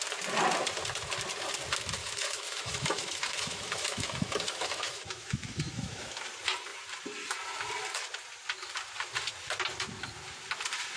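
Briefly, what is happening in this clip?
Firewood burning and crackling in a wood-fired train kiln, with dense, irregular snaps and pops throughout.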